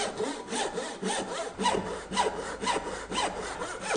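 Hand saw crosscutting an oak board to length, with steady back-and-forth strokes at about three a second.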